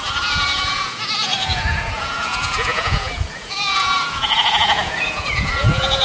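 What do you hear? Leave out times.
A pen of goats and sheep bleating, many overlapping calls one after another, with low rumbles at times.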